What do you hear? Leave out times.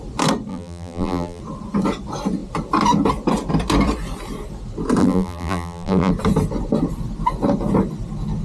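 A series of irregular knocks and clatters, as of objects being handled and set down, over a low steady hum.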